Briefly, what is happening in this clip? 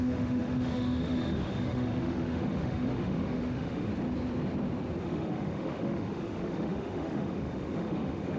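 Berlin A3-type small-profile U-Bahn trains in an underground station, wheels rumbling on the rails.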